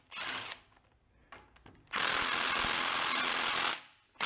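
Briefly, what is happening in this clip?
Milwaukee FUEL cordless impact wrench on a socket at an engine's cylinder head. It starts with two short trigger pulls.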